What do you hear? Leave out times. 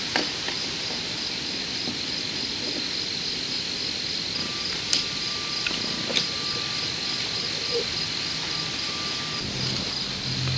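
Crickets chirping steadily in a high, evenly pulsed trill, with occasional sharp clicks and knocks from work on the PVC greenhouse frame.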